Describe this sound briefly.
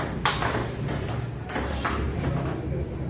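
Table tennis ball clicking off the bats and the table top: a few sharp, unevenly spaced hits.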